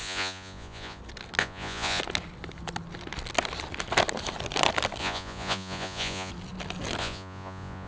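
Crinkling and crackling of a plastic snack-chip bag being opened and handled, in many sharp irregular crackles.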